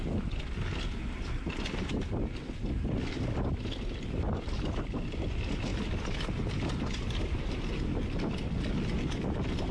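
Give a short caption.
Downhill mountain bike ridden fast down a dirt race trail: wind buffeting the microphone and tyres rumbling over dirt and grass, with frequent knocks and rattles from the bike over the bumps.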